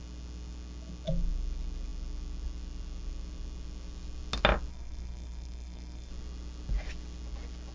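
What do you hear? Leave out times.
Steady electrical mains hum, broken by three or four short sharp clicks.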